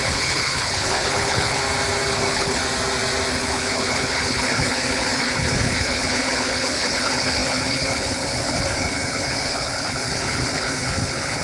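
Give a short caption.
Six-rotor electric hexacopter's motors and propellers humming steadily as it flies itself back to launch under a geofence failsafe, with the pitch of the whine wavering as the motors adjust.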